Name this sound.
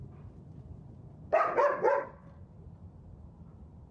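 dog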